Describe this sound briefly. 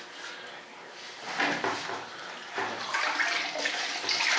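Hand sanding of primer on a fiberglass model-jet wing.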